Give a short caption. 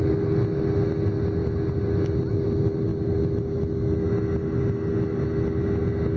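Jet airliner cabin noise during the climb after takeoff: a steady engine drone with two close humming tones over a dense low rush of air and engine noise.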